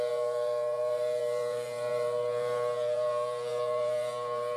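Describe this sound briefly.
Mid-to-late-1950s Federal Signal Thunderbolt 1000T (three-phase 1000AT) siren with a 4/5 chopper, held at full speed as a steady two-note tone.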